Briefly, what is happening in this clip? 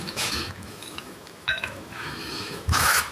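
Hand work on a brake caliper: metal tools and brake parts clinking and scraping in short, scattered bursts with quiet gaps between, as the caliper's piston dust boot is fitted.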